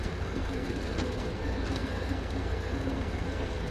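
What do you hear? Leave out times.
Small Kö-class diesel shunting locomotive (Kö 5049) under way: its diesel engine gives a steady, loud low drone, heard close up from on the locomotive.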